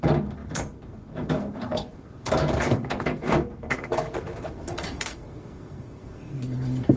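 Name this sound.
hand tool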